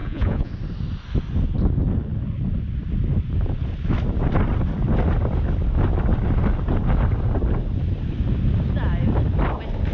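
Strong wind buffeting an action camera's microphone, a loud, rumbling, fluttering roar throughout, with a brief voice near the end.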